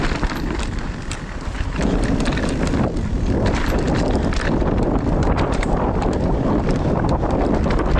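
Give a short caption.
Mountain bike rolling fast down a dirt singletrack: steady tyre and trail noise with many small knocks and rattles from the bike over the bumpy ground, mixed with wind rushing on the microphone.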